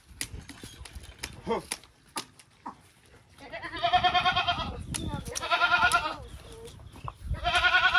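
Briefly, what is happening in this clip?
Farm livestock calling.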